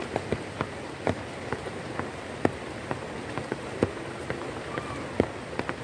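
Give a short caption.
Steady rain falling on broad garden leaves, with individual heavy drops landing at irregular moments, some of them loud and close.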